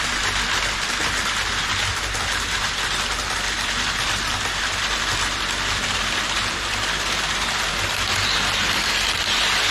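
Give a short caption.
HO-scale model train running on plastic viaduct track: a steady rolling rattle of metal wheels on the rails and rail joints.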